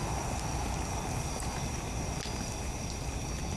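Crickets chirring steadily at night, with a campfire crackling faintly and giving one sharp pop about two and a half seconds in.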